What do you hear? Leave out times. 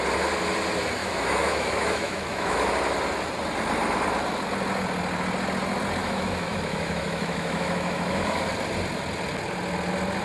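Praga V3S trial truck's engine working under load as the truck crawls over sand mounds.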